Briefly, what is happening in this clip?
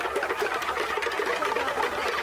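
Crowd of people talking and calling out at once, children's voices among them, over a fast, even clatter.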